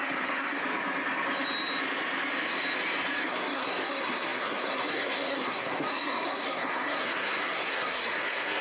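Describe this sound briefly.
O scale three-rail model steam trains running, a steady rumble of metal wheels rolling on the track. A few thin high tones come and go over it.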